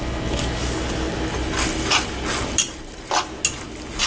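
Cutlery clinking and scraping against a bowl while eating, with several sharp clinks. The loudest comes about three seconds in.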